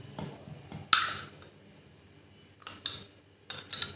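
A metal spoon scraping and clinking against a small bowl as chopped mango is pushed off it into a stainless steel mixer-grinder jar: a few short scrapes and clinks, the loudest about a second in.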